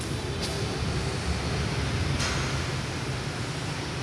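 Motorised car turntable rotating under a parked car, its drive giving a steady low mechanical rumble.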